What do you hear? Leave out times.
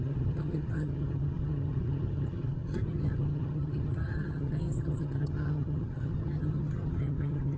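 Steady low rumble of a moving car heard from inside the cabin, with a woman's voice talking at times over it.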